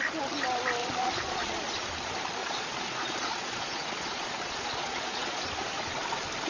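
Domestic ducks quacking in short calls during the first second or so, then fading into a steady background hiss.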